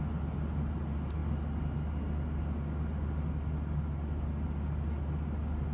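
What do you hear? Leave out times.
Steady cabin noise of a jet airliner in flight: a constant low drone of the turbofan engines and airflow, heard from inside the cabin.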